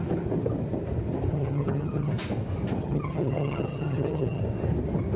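JR 103 series electric train running, heard from inside the cab car: a loud, steady rumble of wheels on rail with a couple of sharp clacks and a brief high squeal from the wheels in the second half.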